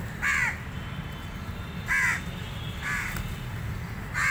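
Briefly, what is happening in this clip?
Crows cawing.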